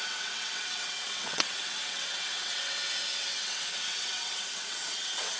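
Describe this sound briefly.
Ceramic wall tile being scraped by hand with rapid back-and-forth rasping strokes in four spells, the work of shaping a tile by hand.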